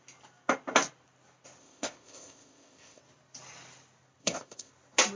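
A few sharp clicks and knocks of a plastic measuring spoon against a glass sugar jar and a steel bowl as sugar is spooned into curd: two close together about half a second in, then single ones about halfway and near the end.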